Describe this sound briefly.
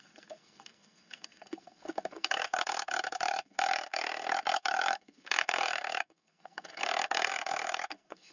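Glass mosaic tile sheets clicking and tapping as they are handled and pressed into thinset.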